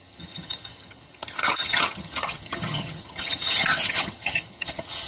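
A small bichon-poodle mix dog crunching and chewing dry kibble, a faint irregular run of small crunches and clicks starting about one and a half seconds in.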